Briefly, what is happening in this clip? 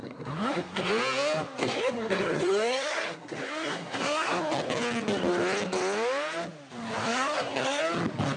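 A race car's engine running steadily at a constant speed.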